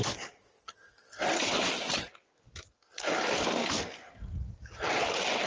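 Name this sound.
soil sieving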